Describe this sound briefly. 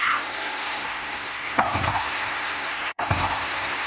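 Dosa batter sizzling on a hot honeycomb-textured stainless steel tawa as it is spread in circles with the back of a ladle.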